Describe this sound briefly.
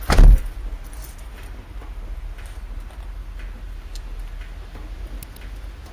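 Metal tags on a dog's collar jingling as the dog bounds and digs in snow, over a steady low rumble.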